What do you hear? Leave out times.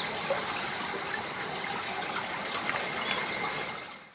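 Running stream water with a steady high insect chirring and a few short bird chirps.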